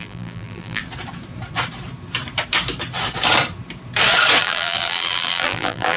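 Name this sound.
cordless drill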